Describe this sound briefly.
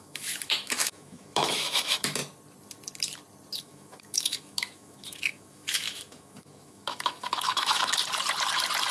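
Kitchen food-preparation sounds.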